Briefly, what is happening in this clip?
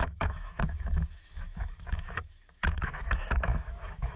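Camera handling noise: irregular knocks and scrapes over a low rumble as the camera is shifted against a chain-link fence.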